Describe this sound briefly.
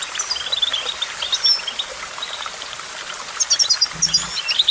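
European goldfinch singing.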